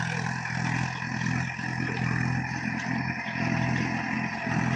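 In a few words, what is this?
tractor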